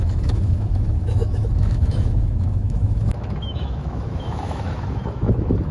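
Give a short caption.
Vehicle ride noise.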